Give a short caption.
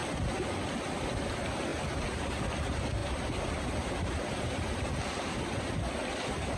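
Shallow forest stream rushing steadily over rocks, with a few light knocks.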